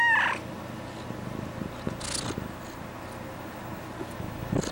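Domestic cat giving one short, high, wavering meow, followed by a brief rustle about two seconds later and a light knock near the end.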